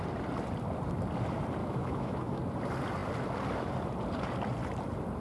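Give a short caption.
Steady low rumble and water wash of a passing bulk carrier, its propeller churning at the stern, with wind on the microphone.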